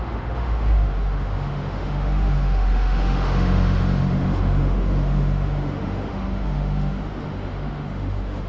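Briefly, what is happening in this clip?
Street traffic beside the pavement.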